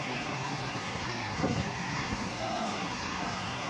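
Wooden scenic railway roller coaster train running on its track: a steady rumble with one short knock about one and a half seconds in.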